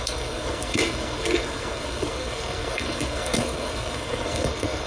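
Kitchen handling sounds: a scattered handful of short clicks and taps, the loudest about a second in, over a faint steady hiss.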